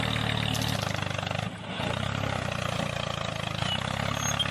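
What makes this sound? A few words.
tractor engine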